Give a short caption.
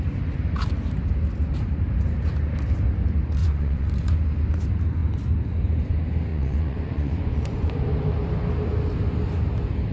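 Steady low outdoor rumble, with a few faint light clicks scattered through it.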